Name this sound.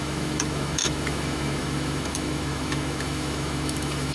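jeweller's saw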